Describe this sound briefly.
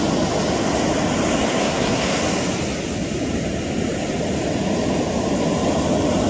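Pacific Ocean surf breaking and washing up a sandy beach.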